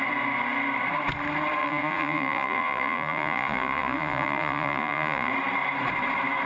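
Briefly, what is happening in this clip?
RC speed boat's motor running at speed, a steady whine heard close up from a camera on the hull, with water rushing and splashing past.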